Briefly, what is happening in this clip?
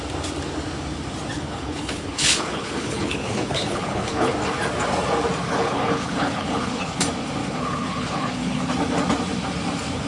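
Passenger train coach running along the track.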